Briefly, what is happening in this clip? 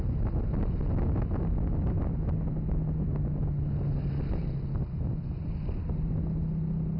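Tuk tuk's engine running loud and steady while under way. Its pitch steps a few times as the tuk tuk changes speed.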